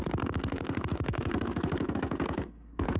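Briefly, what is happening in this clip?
Browning water-cooled machine gun firing a long sustained burst, shots coming in a rapid, even string.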